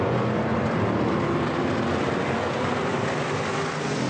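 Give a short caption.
A pack of hobby stock race cars running flat out on a dirt oval, many engines overlapping and rising and falling in pitch as they accelerate and lift through the turns.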